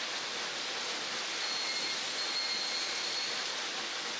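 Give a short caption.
Heavy rain falling steadily on tree foliage, a continuous even hiss of water.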